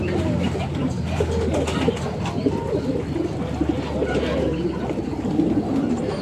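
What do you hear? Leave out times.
A flock of Muscovy ducks and geese calling.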